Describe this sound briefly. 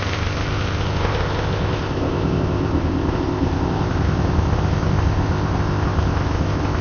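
13hp gasoline engine on a Feather Lite surface drive mud motor, running at steady cruising throttle and pushing a jon boat at about 16-17 mph: a loud, even drone.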